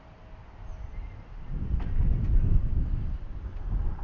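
Wind buffeting the microphone: a rough, gusty low rumble that builds up about halfway through and stays loud.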